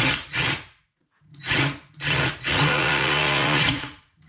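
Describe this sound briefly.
Cordless drill with a 3/8-inch bit boring up through a wooden cabinet bottom.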